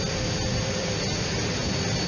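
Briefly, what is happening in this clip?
Aero L-29 Delfín's Motorlet M-701 turbojet running steadily in flight, heard inside the cockpit as a constant rush of engine and airflow noise.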